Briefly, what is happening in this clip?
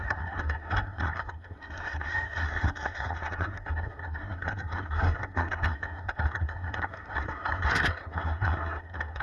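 Drive motors and gearing of a homemade tracked robot running, heard close up: a steady whine over a low rumble, with rapid, continuous clicking and clattering from the tracks.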